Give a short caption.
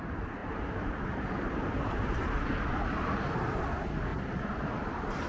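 Street traffic noise.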